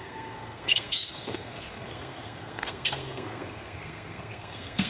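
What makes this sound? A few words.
monkey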